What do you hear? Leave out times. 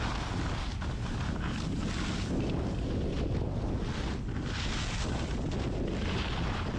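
Wind buffeting the microphone of a pole-mounted camera during a downhill ski run, a steady low rumble.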